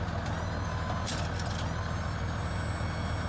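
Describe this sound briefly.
Truck engine running steadily with an even low hum, with a few sharp clicks over it.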